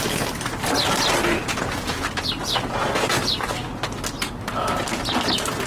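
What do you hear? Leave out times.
Rustling, scraping and knocking as a heavy potted cactus, wrapped in a woven plastic shopping bag, is manhandled through a doorway, with a few brief grunts and exclamations.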